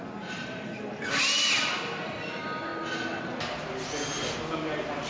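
Two short bursts of a small electric motor whirring, its pitch rising and then holding: one about a second in, another about three and a half seconds in. Voices chatter in a large, echoing room behind them.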